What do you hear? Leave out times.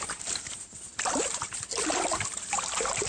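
Water sloshing and splashing in a shallow forest pool, in several short irregular bursts with quiet gaps between.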